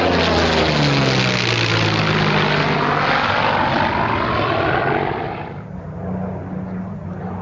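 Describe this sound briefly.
Yakovlev Yak-3 fighter's V-12 piston engine and propeller in flight.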